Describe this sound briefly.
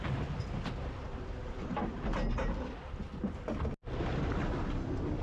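Wind buffeting the microphone and sea water slapping against the hull of a small fishing boat.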